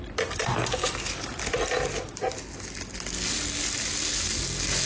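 A small plastic zip bag crinkling and clicking as it is handled, then diamond-painting drills poured from it onto a 3D-printed plastic tray: a steady hissing trickle of tiny beads that starts about two and a half seconds in.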